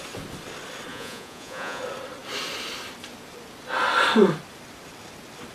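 A man breathing heavily in acted grief: a few loud, noisy breaths, then about four seconds in a short sobbing moan that falls in pitch.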